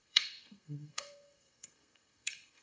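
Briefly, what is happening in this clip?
Eating stewed turkey necks: a metal fork clinks and scrapes against glass dishes while the tender meat is pulled off the bone, with chewing between.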